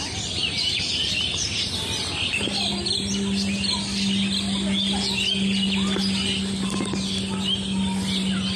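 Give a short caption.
Small birds chirping in a dense, continuous chorus.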